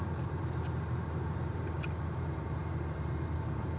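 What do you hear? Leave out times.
Air-cooled flat-four engine of a VW Beetle heard from inside the cabin while driving, with tyre noise on the wet road.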